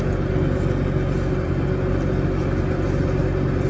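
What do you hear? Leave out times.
Steady low machine hum that doesn't change, with a few faint ticks over it.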